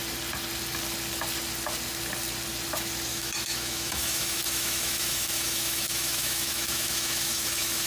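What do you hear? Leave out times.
Pork and vegetables sizzling in a frying pan.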